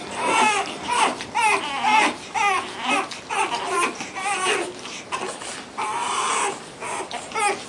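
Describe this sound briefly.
Pug puppies whining in a string of short, high-pitched, wavering cries.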